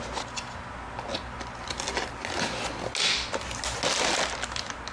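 A cardboard figure box opened by hand, with light scrapes and taps of cardboard. About three seconds in, a sharp rustle, then the figure's clear plastic bag crinkles as it is pulled out.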